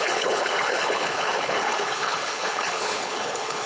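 Water splashing as a macaque wades quickly through a shallow channel, loudest in the first second, then settling into the steady trickle of flowing water.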